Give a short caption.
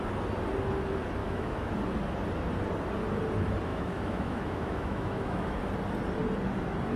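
Steady station-platform noise beside a standing Shinkansen train, with a faint steady hum underneath.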